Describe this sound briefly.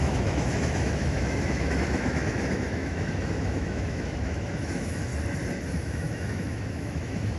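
Intermodal freight train rolling past, its trailers on flatcars and double-stacked containers in well cars, making a steady rumble of steel wheels on rail.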